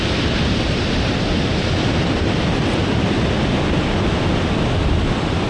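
Steady rushing noise of wind and surf on an open beach, even throughout with no distinct events.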